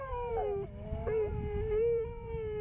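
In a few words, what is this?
husky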